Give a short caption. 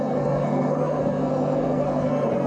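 Diesel engines of a JCB 3DX backhoe loader and a tractor running at a steady idle, an unchanging drone.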